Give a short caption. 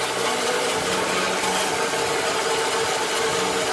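Automatic band saw cutting machine running steadily as it slices a cotton roll, with a constant mechanical hum.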